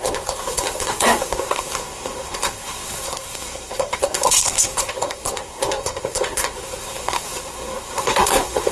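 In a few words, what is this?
clicking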